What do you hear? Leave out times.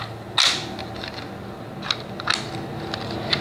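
Lego pistol model being handled: a series of sharp plastic clicks and knocks as the brick-built magazine is taken out of and pushed back into the grip.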